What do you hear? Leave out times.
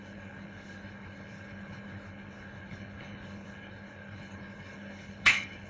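Steady hum of a kitchen appliance or air conditioner, holding a low tone and a higher tone, with faint mouth sounds of someone eating watermelon.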